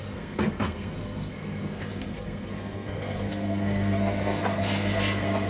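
Two sharp knocks close together about half a second in, over a steady low machine hum that gets louder from about three and a half seconds.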